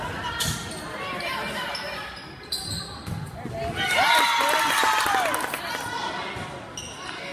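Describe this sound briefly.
Volleyball rallies in a gymnasium: the ball thudding off players' arms and hands again and again, with players' and spectators' voices and shouts.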